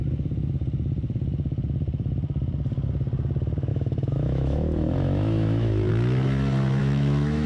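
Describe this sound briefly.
Enduro motorcycle engine running at a steady low speed.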